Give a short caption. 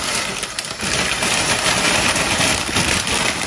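A pot of water at a rolling boil, bubbling and crackling steadily, as dry chow mein noodles are tipped in from a plastic packet.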